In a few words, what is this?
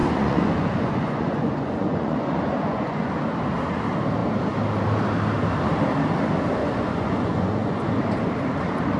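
traffic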